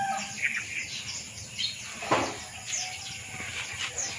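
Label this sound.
rooster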